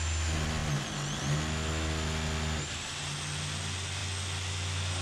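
Hammer drill boring a hole into a masonry wall, its motor hum dipping briefly about a second in and again near three seconds. A vacuum cleaner held at the hole to catch the dust runs throughout with a high steady whine.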